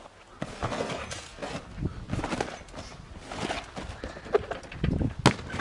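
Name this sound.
trampoline jumping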